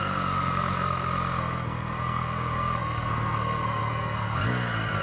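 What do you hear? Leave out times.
Triumph Street Triple 765 RS inline three-cylinder engine idling at a standstill, with a handful of short throttle blips.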